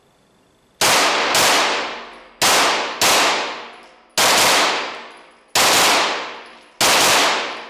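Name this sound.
carbine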